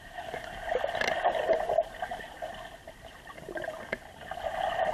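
Muffled water sound picked up by a camera under the water of a swimming pool: gurgling and sloshing that swells about half a second in and again near the end, with a few sharp clicks.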